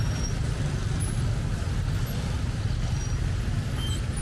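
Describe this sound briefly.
Steady low rumble of road traffic and vehicle noise, with no single event standing out.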